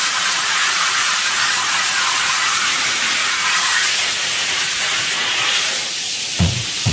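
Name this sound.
shower spray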